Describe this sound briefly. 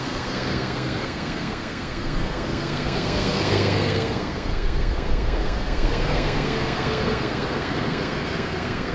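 City road traffic heard from the roadside: a steady wash of engine and tyre noise.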